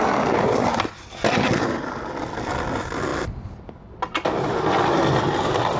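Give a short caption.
Skateboard wheels rolling on pavement, broken again and again by sharp clacks and slaps of tricks and landings.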